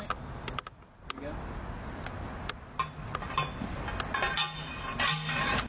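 Steel pickets and a post driver being handled on a picket plate: scattered light metallic clinks and knocks, more frequent in the second half, with a louder clank near the end.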